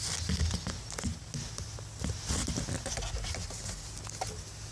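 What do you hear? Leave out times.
Rustling and scattered clicks as the camera is handled inside the car.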